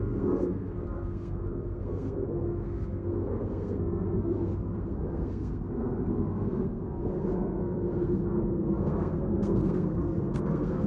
kill van kull staten island
dredging boats, planes, waves, distant birds